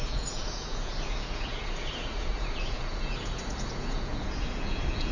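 Forest ambience: a steady low rumble with a few faint, short high-pitched bird chirps.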